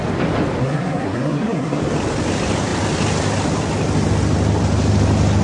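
Rushing water and wind, like a ship's hull pushing through the sea, with a low steady engine drone that grows louder in the second half.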